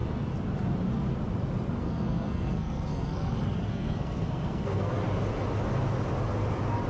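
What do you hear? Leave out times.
Street traffic noise: a steady wash of vehicle engines running and passing, with a low engine hum.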